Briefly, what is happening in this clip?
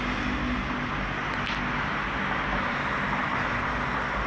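Busy street traffic: a steady wash of engine hum and tyre noise from passing motorbikes and cars.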